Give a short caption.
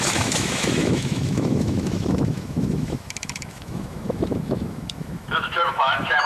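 Indistinct voices over a steady outdoor noise.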